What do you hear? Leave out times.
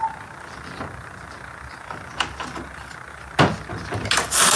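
A chainsaw's bar and chain being fitted by hand: a sharp knock.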